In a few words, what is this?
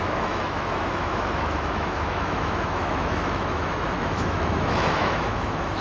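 ambient noise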